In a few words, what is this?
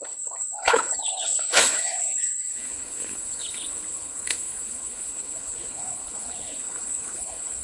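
ambience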